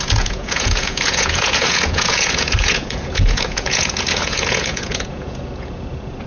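Snack wrapper crinkling as it is handled, in dense crackly rustles for about six seconds, then stopping.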